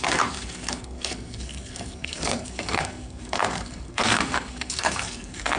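Metal spoon stirring chopped green peppers and parsley into a thick grated-tomato mixture in a steel pot: irregular wet squelching strokes with sharp clinks of the spoon against the pot.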